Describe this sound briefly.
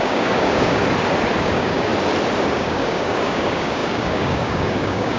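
Ocean surf: waves breaking and washing, the rush swelling louder several times.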